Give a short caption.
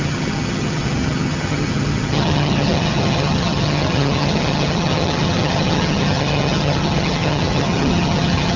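Cessna 152's four-cylinder Lycoming engine and propeller droning steadily in flight, heard from inside the cabin.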